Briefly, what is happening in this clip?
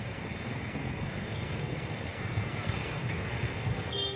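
Traffic driving through deep floodwater on a road: vehicle engines running under a steady wash of splashing, churning water.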